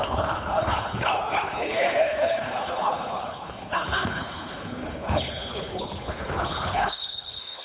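Basketball bouncing on a hardwood court during play, mixed with players' shouts, all echoing in a large sports hall.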